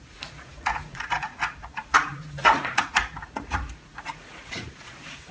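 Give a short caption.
Scattered light clicks, taps and rustles of cables and a plug being handled and pushed into the ports on the back of a computer monitor.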